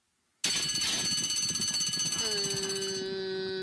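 Racecourse starting bell ringing loudly as the starting gate opens for a horse race, cutting in suddenly under a second in and ringing for about two and a half seconds. The race caller then comes in with one long held opening call announcing that the field is off.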